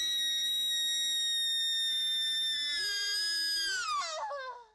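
A woman's long, loud scream, held at one pitch for about four seconds, then wavering and falling away near the end.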